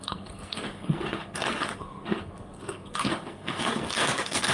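Martin's barbecue waffle-cut potato chips being bitten into and chewed, with crisp crunches coming irregularly and the loudest near the end.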